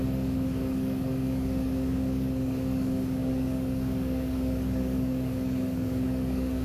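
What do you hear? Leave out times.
Light airplane's piston engine and propeller droning steadily in the cockpit on final approach.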